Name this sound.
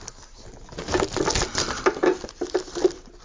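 plastic bag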